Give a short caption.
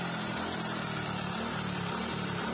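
Yamaha Soul GT 125 scooter's single-cylinder engine running through a shortened Thai-market Honda CBR muffler with its resonator removed. It idles with distinct pulses.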